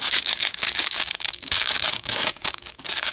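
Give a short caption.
Foil trading-card pack wrappers crinkling and tearing as packs are ripped open by hand.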